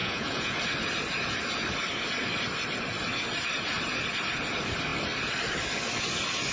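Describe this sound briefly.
Steady rush of wind on a microphone held out of a carriage window, over the running noise of a train hauled by the steam locomotive Tornado, an LNER Peppercorn A1 Pacific.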